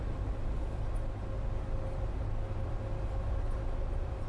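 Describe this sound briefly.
Scania R410 truck's 13-litre inline-six diesel running steadily on the move: a low, even engine drone over road noise.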